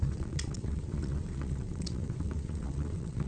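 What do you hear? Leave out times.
Fireplace fire burning: a steady low rush of flames with sharp crackles and pops at irregular moments, a few times over the stretch.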